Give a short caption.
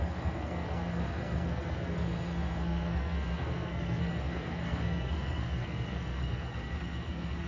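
Toronto subway train (a Toronto Rocket on Line 1) running into an underground station and braking to a stop.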